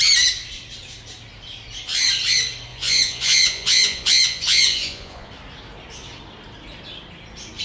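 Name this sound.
animal calls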